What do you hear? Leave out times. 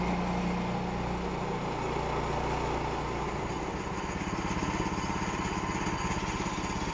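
Gasoline engine of a Woodland Mills portable bandsaw mill running steadily with the band blade sawing through a log, sawdust blowing out of the cut.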